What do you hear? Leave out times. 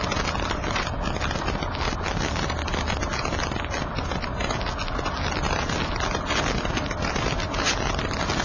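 Tyre noise from close behind a Nissan Kix's tyre on a dirt-and-gravel track: a loud steady rumble with wind buffeting the microphone and a constant crackle of clicks.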